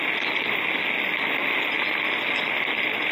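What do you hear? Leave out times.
Goat meat and pepper strips sizzling in a metal cooking pot, a steady hiss.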